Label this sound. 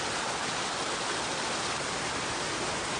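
rushing noise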